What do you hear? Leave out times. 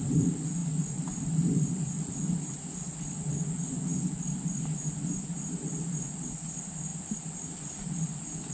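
A steady, high-pitched insect trill running throughout, over a low steady rumble.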